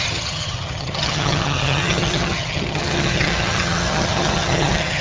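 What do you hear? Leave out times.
Electric fillet knife motor buzzing as its reciprocating blades saw through crappie, with the pitch wavering as the blade meets flesh and bone.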